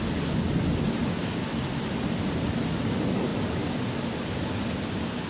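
A long roll of thunder, a deep rumble that fades near the end, over the hiss of heavy rain.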